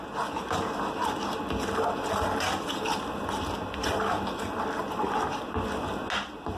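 A spatula stirring and scraping thick chilli paste around a non-stick frying pan, with soft irregular scrapes and a few light clicks against the pan.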